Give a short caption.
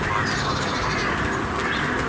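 Birds calling in short, scattered calls throughout, over a faint steady hum.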